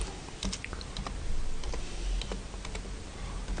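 Computer keyboard being typed on: a short run of separate keystrokes at an uneven, hunt-and-peck pace as a few words are entered.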